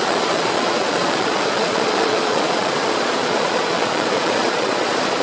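Steady rushing noise of air and water heard out on a cruise ship under way, even and unbroken. Faint humming tones come and go from about one and a half seconds in.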